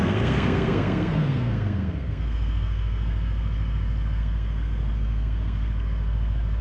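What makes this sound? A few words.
car exhaust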